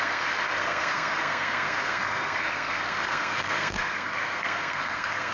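Audience applauding steadily, with a sharp knock about three and a half seconds in and a fainter one just before it.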